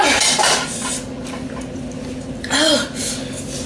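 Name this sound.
cutlery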